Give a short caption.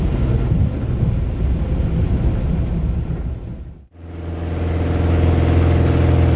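Van's RV light aircraft's piston engine and propeller heard from inside the cockpit.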